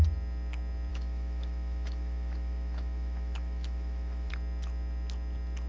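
Faulty microphone picking up a steady low electrical buzz (mains hum) with faint irregular crackling clicks, which the streamer calls loud noise and blames on the mic. A short vocal sound comes right at the start.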